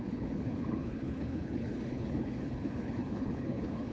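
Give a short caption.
Norfolk Southern mixed manifest freight train's tank cars and covered hoppers rolling past, steel wheels running on the rail with a steady, unbroken rumble.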